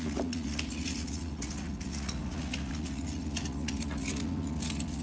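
A flurry of irregular, sharp metallic clicks and jingling over a steady low hum.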